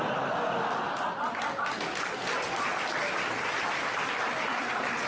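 Theatre audience applauding, loudest in the first second or so and then steady.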